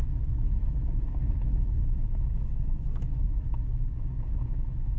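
Low steady rumble of a vehicle driving slowly on a dirt road, with a couple of faint ticks a little past the middle.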